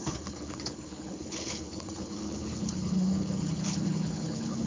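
Outboard motor of a small tour boat running at low speed, a steady low hum that grows louder about three seconds in, with a few faint clicks.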